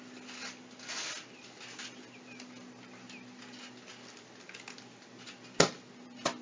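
A person moving barefoot on a backyard trampoline makes faint rustling and shuffling sounds over a low steady hum. Near the end come two sharp knocks about half a second apart, the first the loudest.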